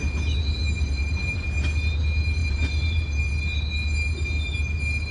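Covered hopper cars of a freight train rolling slowly past with a steady low rumble, over which the wheels give a steady high-pitched squeal that wavers at times. A few sharp clicks sound from the wheels and couplings.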